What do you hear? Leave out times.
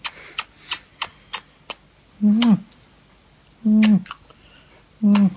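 Wet mouth clicks and lip smacks from a man sucking on someone's fingers: a quick run of clicks.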